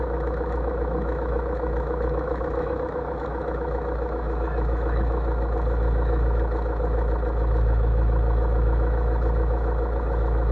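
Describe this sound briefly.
Light single-engine airplane's piston engine and propeller running steadily.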